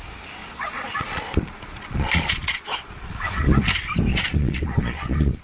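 Five-and-a-half-month-old Belgian Malinois puppy vocalizing in a run of short, low bursts in the second half while biting and tugging a bite sleeve, with a few sharp clicks about two seconds in.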